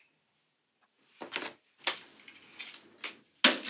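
Sheets of paper being crumpled in short crinkling bursts, ending in a sharper, louder crinkle near the end as the paper is thrown into a metal wastebasket.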